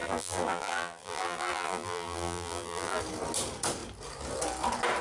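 Two Beyblade Burst spinning tops, Spriggan Requiem and Legend Spriggan, clashing in a red plastic stadium: irregular sharp clicks and clacks as the tops strike each other and the stadium wall. The hits are thickest in the first two seconds, with another loud clack about five seconds in.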